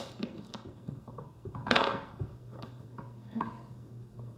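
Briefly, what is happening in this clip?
Scattered knocks and clicks of small tools and watch parts handled on a wooden desk.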